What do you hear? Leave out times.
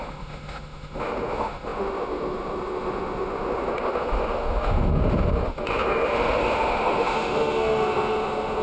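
Radio-controlled model boat's motor running on the water, its whine rising and falling in pitch as the throttle changes.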